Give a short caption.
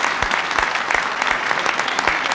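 Large audience applauding in a big hall: many hands clapping in a dense, steady clatter with no break.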